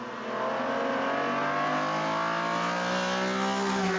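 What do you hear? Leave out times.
Engine of a 3-litre BMW E30 HRT hillclimb race car at full throttle, its pitch rising steadily as it accelerates.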